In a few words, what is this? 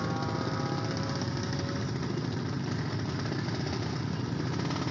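motorcycle engine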